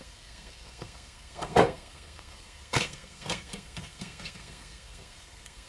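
Railway points lever thrown by hand: one loud metallic clunk about one and a half seconds in, followed by a run of lighter clanks and knocks over the next couple of seconds.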